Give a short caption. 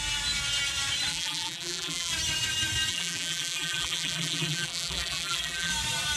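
Electric die grinder with a small bit grinding at the bolt holes of a tractor gearbox casing.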